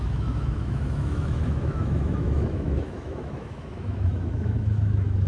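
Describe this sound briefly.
Road noise of a motorbike riding through town traffic.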